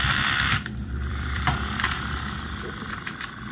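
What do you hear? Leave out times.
Model Pennsylvania E8 locomotive's small DC motor and gears running on test track.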